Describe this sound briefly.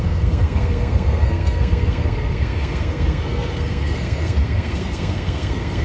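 Electric locomotive hauling a container freight train running through the station.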